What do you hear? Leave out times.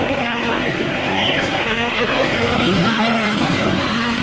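Street ambience.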